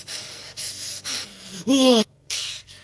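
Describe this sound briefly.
A person breathing hard in repeated loud gasps close to the microphone.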